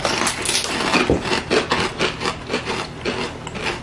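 Two people chewing kettle-cooked sweet chili crisps with their mouths closed, giving a quick, irregular run of crunches.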